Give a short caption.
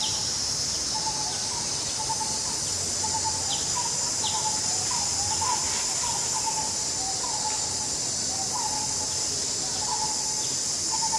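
Steady high-pitched insect drone.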